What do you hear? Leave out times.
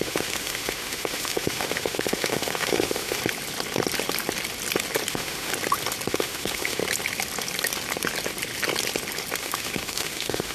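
Rain falling: a steady hiss with many separate drops ticking irregularly.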